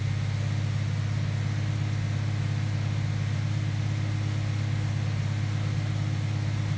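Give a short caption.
Freshly rebuilt Chrysler Hemi 245 straight-six running steadily at a raised speed, held at about 2,000 rpm to break in the new cam.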